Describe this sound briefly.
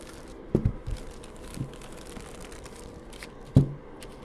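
Light knocks and crinkling rustles of hands working a sheet of air-dry clay with a small roller pin on a work surface.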